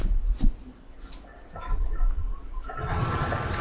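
Audio from a just-connected Skype call: scattered clicks and faint short tones, then about a second of noise near the end.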